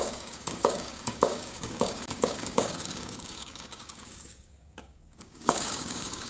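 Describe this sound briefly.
A Cello Kleeno spin mop being wrung in its bucket's spin basket by pumping the stainless steel handle rod.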